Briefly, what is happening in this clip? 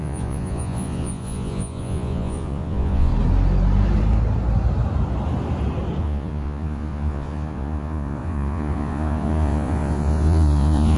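Road traffic driving past on a busy street.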